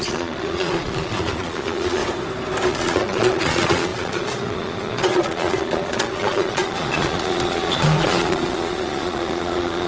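Hydraulic excavators demolishing block and concrete walls: the machines run with a steady whine of even pitch, while masonry breaks and falls in several crashes.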